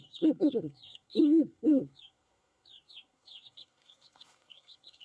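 Chickens clucking in a quick run of short calls for about two seconds. Then high, quieter chirps of small birds follow and keep going.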